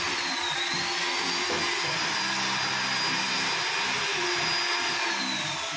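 An electric power tool's motor running with a steady high whine and hiss, winding down over the last second or so.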